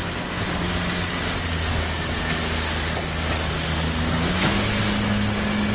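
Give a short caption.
Yamaha outboard motor driving a small aluminium boat at speed: a steady engine note over water rushing past the hull and wind buffeting the microphone.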